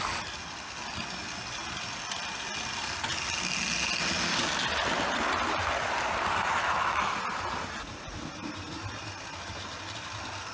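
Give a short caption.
Hornby OO-gauge model trains running on sectional track, their motors and wheels making a steady mechanical running noise.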